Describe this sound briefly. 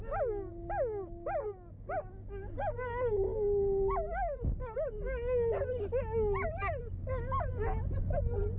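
Siberian husky and German shepherds howling together inside a moving car.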